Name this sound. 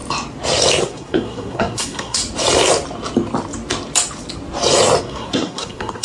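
slurping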